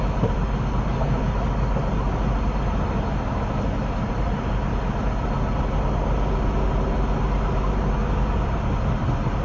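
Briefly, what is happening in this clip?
Train running along the track.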